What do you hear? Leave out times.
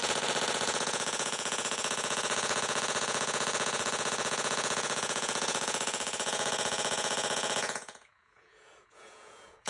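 Handheld mini Tesla coil running, a loud, harsh, steady buzz of rapid spark discharges.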